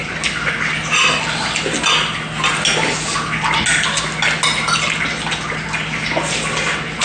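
Spoons and tableware clinking against bowls and dishes in scattered light knocks, over a steady low hum.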